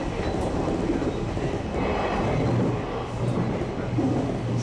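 Running noise of a JR Kyushu 813 series electric multiple unit heard from inside the train: a steady rumble of wheels on rail, with a low hum that comes up about halfway through.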